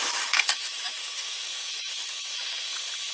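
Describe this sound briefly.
A spinning epoxy resin blank being cut on a wood lathe with a hand-held turning tool.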